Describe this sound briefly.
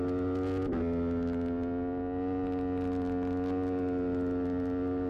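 Aprilia Tuono V4 Factory's V4 engine through an open Arrow GP2 exhaust with the dB killer removed, pulling hard at speed. The note climbs steeply through the revs and holds high, with two brief breaks as it shifts.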